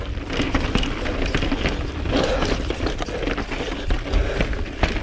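Mountain bike rolling down rough rock slabs: a steady rumble of tyres on stone, with frequent rattles and knocks from the bike over the bumps.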